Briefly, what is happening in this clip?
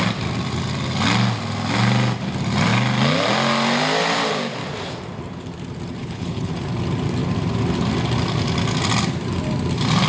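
Rock bouncer buggy's engine revving hard in repeated rising and falling bursts as the buggy climbs rock ledges.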